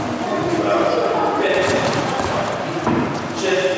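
Indistinct background voices with light, irregular thuds and footfalls.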